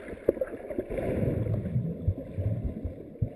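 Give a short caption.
Muffled water sloshing and gurgling around a GoPro's sealed dive housing held underwater, with irregular knocks.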